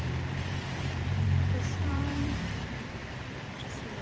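A heavy truck's engine running close by: a low, steady rumble, loudest in the first two and a half seconds, then easing off. Faint voices come through over it.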